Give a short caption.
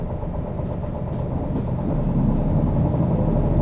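City bus engine and road noise heard from inside the cabin.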